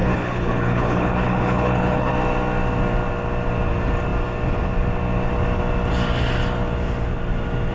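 Lexmoto Echo 50cc moped engine running at a steady pitch while riding along, with road and wind noise; a brief rushing hiss about six and a half seconds in.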